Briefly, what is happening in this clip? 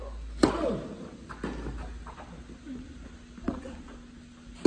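Tennis balls struck by racquets in a doubles rally.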